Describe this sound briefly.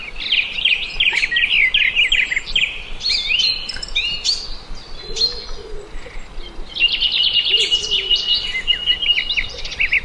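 Several birds chirping and calling in a busy, overlapping chorus.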